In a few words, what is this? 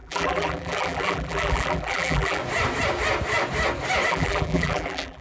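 diesel engine starter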